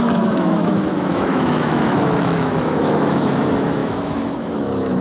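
Several circle-track race car engines running together on the oval, their pitch slowly falling.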